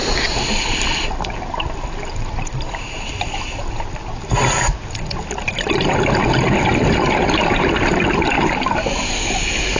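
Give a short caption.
Scuba diver breathing through a regulator, heard underwater: a hissing inhale alternates with a long rush of exhaled bubbles, about four breaths in turn.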